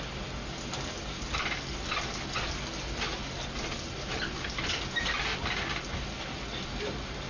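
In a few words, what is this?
urination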